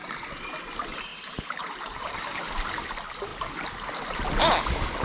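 Shallow river water running and gurgling over a riffle, steady, growing fuller with a low rumble from about four seconds in, and a short burst of louder rushing noise soon after.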